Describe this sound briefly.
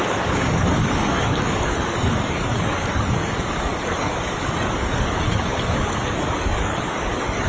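Heavy rain falling steadily on trees and grass, a dense even hiss of a downpour.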